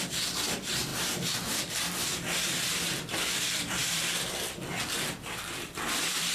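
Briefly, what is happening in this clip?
Cement render being worked by hand on a concrete wall: a plastering float or trowel scrapes across the rough surface in quick back-and-forth strokes.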